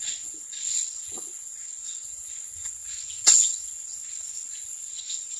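Insects chirring steadily in a high, unbroken tone. A single sharp click about three and a half seconds in.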